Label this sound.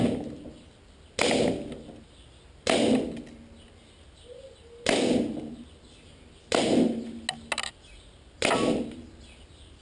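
air rifle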